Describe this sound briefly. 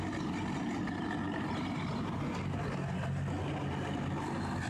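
A column of tracked armoured military vehicles driving past at close range, their diesel engines running loudly and steadily with the rattle of the tracks.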